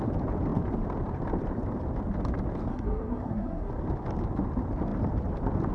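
Ride noise on a Hiboy S2 Pro electric scooter: a steady low rumble of tyres rolling and wind on the microphone, with scattered light clicks and knocks.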